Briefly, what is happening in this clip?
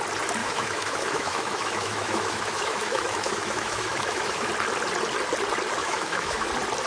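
Shallow creek running over and between rocks: a steady babble of water through a small riffle.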